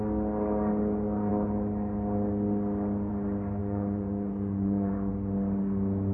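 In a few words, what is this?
airplane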